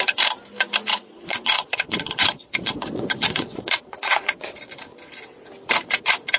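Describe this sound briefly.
Ratcheting wrench clicking rapidly as it runs a nut down a bolt through a wooden frame.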